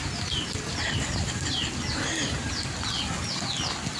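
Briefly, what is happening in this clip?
Small birds chirping.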